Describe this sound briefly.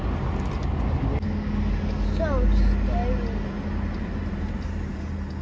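Car interior road noise while driving through city traffic: a steady low rumble of engine and tyres, with a few short gliding tones.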